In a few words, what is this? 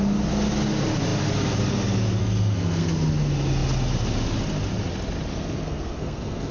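motor vehicle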